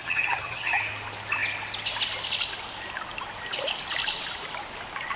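Songbirds chirping in many short, quick calls over a steady trickle of running water.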